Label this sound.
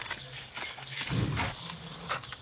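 rhinoceros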